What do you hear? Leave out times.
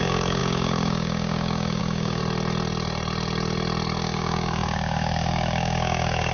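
Ford Focus RS's turbocharged 2.3-litre four-cylinder through a straight-piped ETS exhaust with no cats, resonators or mufflers.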